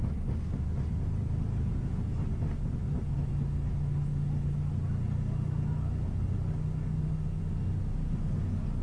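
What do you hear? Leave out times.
Airbus A320 on its takeoff roll: a steady, low rumble of the engines at takeoff thrust and the wheels running down the runway.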